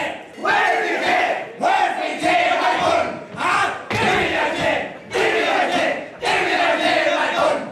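A group of men shouting a haka chant in unison, in loud shouted phrases that come about once a second with short breaks between.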